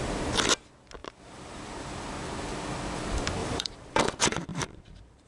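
Handling noise from a hand touching and adjusting the webcam up close: sharp clicks and knocks about half a second in and a quick cluster of them about three and a half to four and a half seconds in, over a steady hiss.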